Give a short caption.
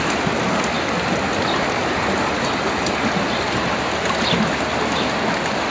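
Shallow stream flowing steadily over stones, a continuous rush of water, with a few short high chirps over it.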